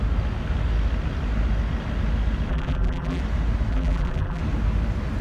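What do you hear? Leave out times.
Steady low engine drone of a passing container ship's engine.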